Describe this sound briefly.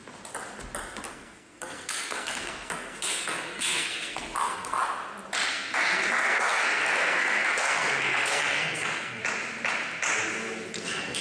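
Table tennis rallies: the celluloid ball clicks sharply off bats and table in quick, irregular exchanges.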